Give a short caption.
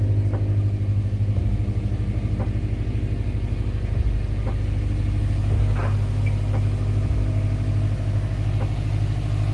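2012 Subaru WRX STI's turbocharged 2.5-litre flat-four (EJ257) idling steadily.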